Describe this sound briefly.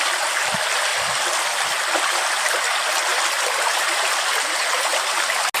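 Small shallow brook babbling steadily over branches and logs, an even rushing and trickling of water.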